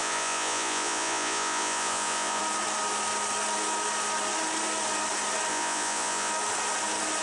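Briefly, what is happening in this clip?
Electric jet-drive unit for a jet surfboard running steadily at about half throttle: a constant motor-and-impeller whine over the hiss of its water jet churning into a bin.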